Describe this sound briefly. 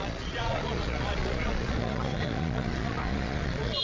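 Busy street sound: traffic running with many people talking in the background.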